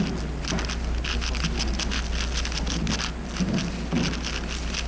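Moyu Weishi 6x6 speed cube being turned fast by hand: a quick, irregular clatter of plastic layer turns.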